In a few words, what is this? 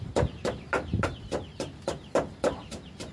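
mortar and pestle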